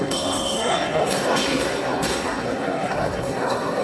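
A ring bell dings once near the start, signalling the start of the round, over the continuous chatter and calls of people around the ring.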